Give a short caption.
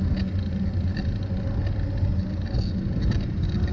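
TerraTrike recumbent tricycle rolling over an asphalt path: a steady low tyre-and-frame rumble with scattered sharp clicks, and car traffic on the road alongside.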